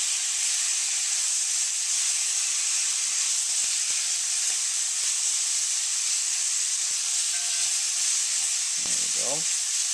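Stir-fry of chicken, ginger, garlic and carrots sizzling loudly in a very hot oiled wok on high heat: a steady, even hiss. This loud, sustained sizzle is the sign of proper stir-fry heat being maintained.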